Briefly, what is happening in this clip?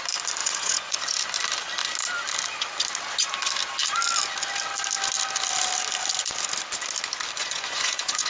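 Light, irregular metallic clicks and rattles of a sheet-steel shield cover over an LCD monitor's power supply board being handled and worked loose.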